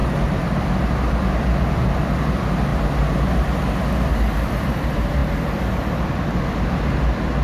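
Steady road noise heard inside a moving car: tyre roar and a low engine hum, driving through a road tunnel with other traffic.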